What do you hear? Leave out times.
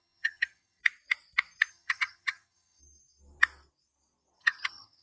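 iPhone on-screen keyboard clicks, one short click for each key tapped while a text message is typed, coming in quick irregular runs broken by short pauses.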